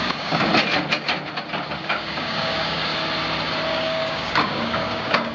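Kobelco SK210LC excavator's Mitsubishi six-cylinder diesel engine running steadily. There is a string of sharp knocks in the first couple of seconds and more near the end, and a steady higher whine comes in about two and a half seconds in.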